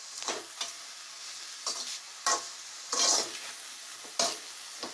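Slotted metal spatula stirring and scraping chopped okra, tomato and onion around a metal kadai, in about half a dozen irregular strokes, over a steady sizzle of frying. The okra curry is cooked through.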